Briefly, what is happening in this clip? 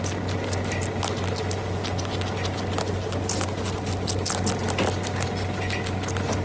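Two guinea pigs chewing watermelon: faint, irregular quick clicks and crunches of teeth on the rind, over a steady low hum.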